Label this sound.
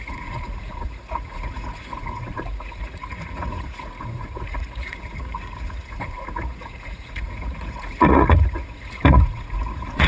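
kayak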